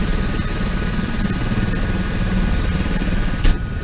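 Helicopter's turbine and rotor running on the helipad, heard from inside the cabin: a steady drone with a throbbing low end and a thin high whine. About three and a half seconds in there is a sharp click, after which the high hiss drops away.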